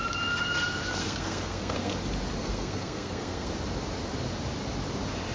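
Emergency vehicle siren, its single tone rising slowly and fading out about a second in, followed by steady low room noise.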